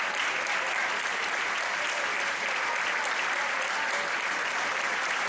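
A large football stadium crowd applauding steadily, with faint voices mixed in.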